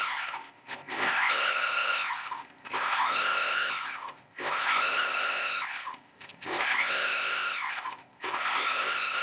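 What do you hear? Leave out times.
Handi Quilter longarm quilting machine stitching automatically under Pro Stitcher computer control.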